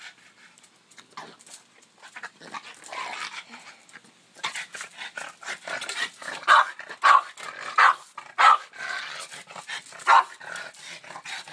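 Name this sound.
dog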